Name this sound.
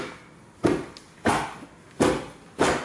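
stomping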